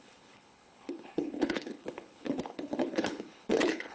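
German shepherd gnawing at a hard plastic Kong Wobbler puzzle toy, working its screw-on halves loose. After a quiet first second comes a run of irregular clacks and crunches of teeth on plastic, lasting about three seconds and loudest about four seconds in.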